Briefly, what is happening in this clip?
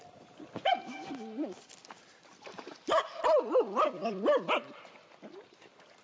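Finnish Spitz yelping and whining, eager to fetch a stick floating out in the water. A few single high yelps and a short whine.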